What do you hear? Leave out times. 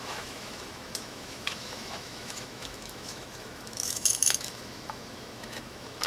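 Irregular light clicks and clinks of small hard pieces, pebbles and broken epoxy potting from a gutted CDI box, being handled and poked at on a board, with a couple of quick rattling clusters.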